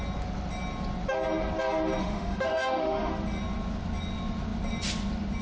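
Freight train of boxcars and a diesel locomotive rolling slowly past with a steady low rumble. The locomotive's air horn sounds in three short blasts in quick succession, starting a little under one and a half seconds in.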